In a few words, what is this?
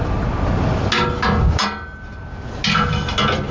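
exhaust hanger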